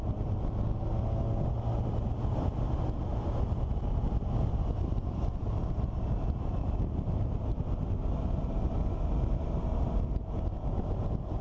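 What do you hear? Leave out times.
A motor vehicle's engine running on the move, its pitch rising several times as it speeds up, over a steady low rumble.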